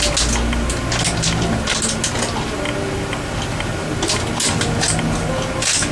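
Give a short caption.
Small shiny plastic blind-bag wrapper crinkling and crackling as it is handled and snipped open with scissors, in short irregular crackles.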